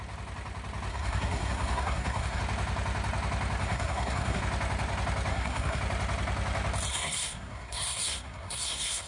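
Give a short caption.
Small electric bench grinder's abrasive wheel grinding the teeth of a long saw blade one tooth at a time.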